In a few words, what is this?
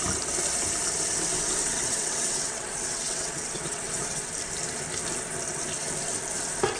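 water tap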